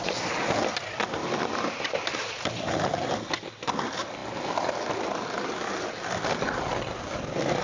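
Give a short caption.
Skateboard wheels rolling on rough pavement.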